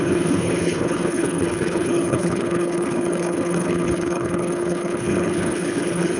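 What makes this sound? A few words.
key cutting machine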